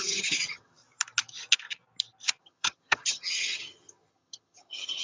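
Handling noise on the phone that is recording: fingers rubbing and scraping on it, with a quick run of sharp clicks and taps as it is moved and repositioned.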